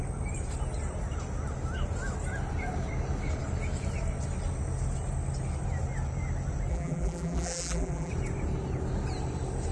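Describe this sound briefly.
Small birds chirping here and there.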